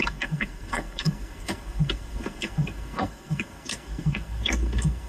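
The last of the engine coolant dripping from holes drilled in a leaking heater core into a container below: irregular sharp drips, about four a second, the heater core nearly drained.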